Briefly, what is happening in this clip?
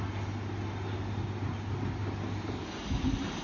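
Room noise.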